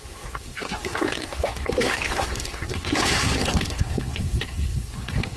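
Water splashing and sloshing as a hooked black drum thrashes at the surface: a run of irregular splashes, the loudest about three seconds in.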